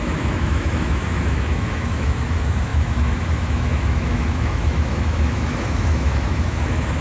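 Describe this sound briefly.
Gravity-feed paint spray gun hissing as compressed air atomises paint onto a car's hood, over a steady low rumble.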